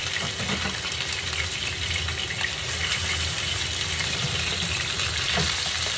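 Halved small hens sizzling in hot olive oil in a frying pan as the pieces are laid in to brown, a steady crackling hiss. A brief knock near the end.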